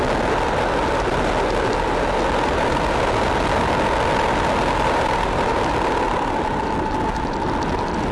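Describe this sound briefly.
Armstrong MT500 military motorcycle's single-cylinder engine running as the bike is ridden along, with steady wind and road noise on the bike-mounted microphone.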